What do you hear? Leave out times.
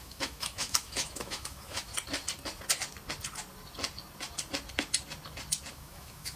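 Eating sounds: chewing and lip-smacking on stir-fried duck and green chili peppers, an irregular, continuous run of small wet clicks and crunches.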